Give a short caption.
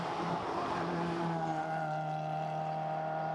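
Hill-climb race car engine running hard at high revs as the car drives up the road, the engine note held nearly steady.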